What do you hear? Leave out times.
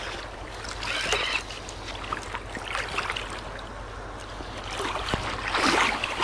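Shallow river water splashing and sloshing at the bank in a series of short swishes, over a steady low rumble.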